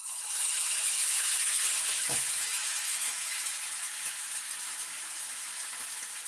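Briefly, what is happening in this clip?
Marinated pork ribs frying in hot oil in a stainless steel pot.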